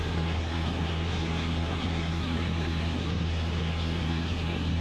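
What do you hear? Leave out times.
Cessna 172's piston engine and propeller droning steadily in flight, heard from inside the cabin with a strong low hum and a rushing wash of noise.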